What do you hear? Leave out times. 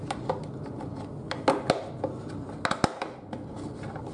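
Motorcycle front mudguard bracket and fittings being worked onto the fork by hand: scattered sharp clicks and knocks of hard parts, some coming in quick clusters of two or three.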